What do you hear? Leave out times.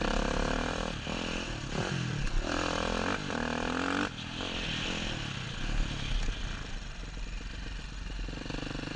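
Dirt bike engine ridden hard on a motocross track, revs climbing and falling again and again as the rider throttles out of corners and shifts.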